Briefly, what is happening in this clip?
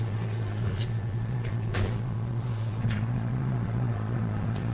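Kitchen cupboard doors and items being handled at a counter: scattered small clicks and knocks.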